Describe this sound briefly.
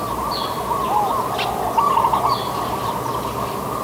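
Doves cooing continuously among other birds.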